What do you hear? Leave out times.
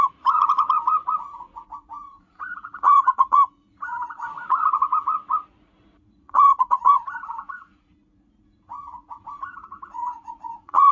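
Zebra dove (perkutut) cooing.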